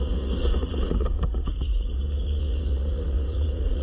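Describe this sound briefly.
Go-kart driven at speed around an indoor track, heard from an onboard camera: a loud, steady rumble of the kart running, with a handful of sharp knocks along the way.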